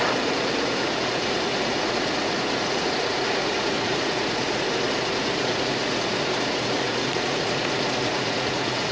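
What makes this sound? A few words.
engine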